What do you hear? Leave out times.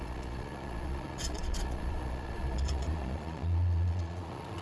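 Metal parts and screws clicking as aluminium plates are fitted together by hand.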